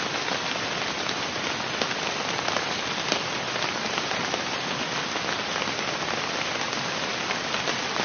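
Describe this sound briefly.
Steady rain falling, a constant hiss with many individual drops ticking on hard surfaces.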